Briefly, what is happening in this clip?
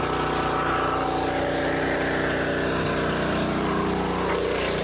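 Small engine running steadily near idle, its pitch shifting up and down a few times.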